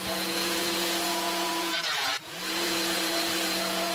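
Benchtop thickness planer running with a steady motor hum and hiss while planing a hard maple board in shallow passes. The sound swells in at the start, dips about halfway through and swells back.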